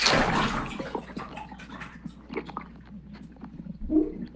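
Water splashing and churning in a swimming pool, filmed underwater: a splash in the first second, then faint bubbling crackles. A brief voice sounds about four seconds in.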